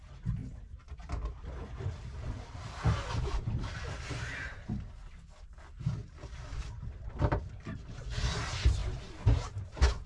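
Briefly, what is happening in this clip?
Handling noises on a boat's deck as a tope shark is got ready for release: thumps and a few sharp knocks, low wind rumble, and a man's heavy breathing from the effort.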